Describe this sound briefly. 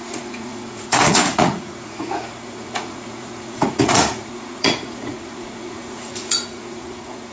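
Microwave oven running with a steady hum.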